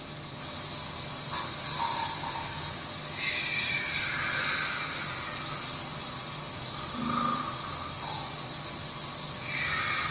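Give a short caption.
Crickets chirping in a steady, continuous fast trill.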